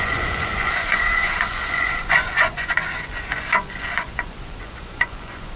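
Air rushing past the on-board camera of a descending model rocket, a steady hiss with a faint whistle that dies away about two seconds in. Scattered light clicks and ticks run on after it, the sharpest about three and a half seconds in.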